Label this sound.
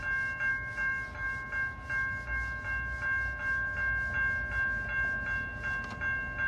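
crossing bell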